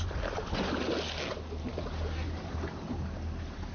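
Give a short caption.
Wind buffeting the microphone and water washing against a boat at sea, over a steady low drone.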